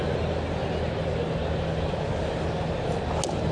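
Steady ballpark crowd murmur with a low hum, heard over a game broadcast, with one sharp click about three seconds in.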